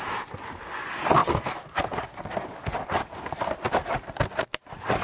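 Close crunching and crackling in dry leaf litter and twigs, an irregular run of snaps and rustles, with a brief gap about three-quarters of the way through.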